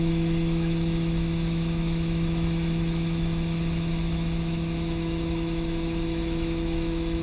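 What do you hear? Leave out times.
Short SC.7 Skyvan's twin turboprop engines and propellers in cruise, a loud steady drone with a strong low hum heard inside the cockpit.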